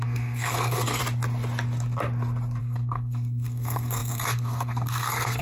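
Foil Yu-Gi-Oh booster pack wrapper being picked at and torn by hand: a series of short, uneven crinkling tears and small clicks as a tiny piece comes off.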